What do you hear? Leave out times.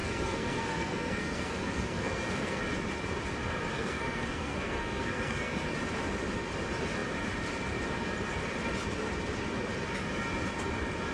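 Freight train of tank cars and boxcars rolling past close by, a steady rumble with the clatter of its wheels over the rail joints. A few steady high tones run above it throughout.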